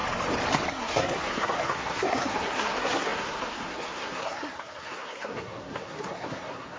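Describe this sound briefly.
Wooden paddles dipping into water from small canoes.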